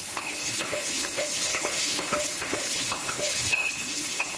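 Garlic, sweet corn kernels, sausage and meatball slices sizzling in oil in a non-stick wok: a steady hiss with many small scattered ticks.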